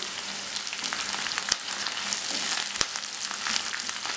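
Garlic, ginger, green chillies and freshly added curry leaves sizzling and crackling in hot sesame oil in a non-stick pan, stirred with a spatula. A steady frying hiss full of fine crackles, with a few sharper clicks.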